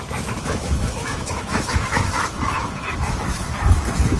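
XL American bully dogs play-fighting: panting, scuffling and low growling, with a louder growl near the end.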